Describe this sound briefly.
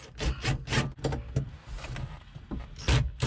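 DeWalt cordless drill driving self-tapping screws into sheet metal.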